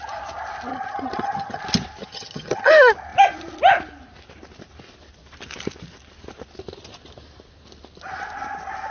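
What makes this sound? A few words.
dog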